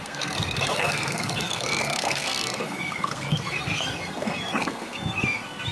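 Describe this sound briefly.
Many birds calling over each other in short, high calls, with a few sudden splashes as a hooked salmon thrashes at the river's surface.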